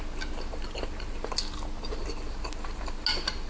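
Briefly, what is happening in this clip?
Close-up chewing of a mouthful of rice and vegetables, with a metal fork clicking and scraping on the plate several times.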